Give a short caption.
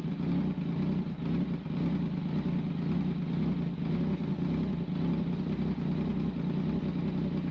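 Yamaha MT-09's inline three-cylinder engine idling steadily.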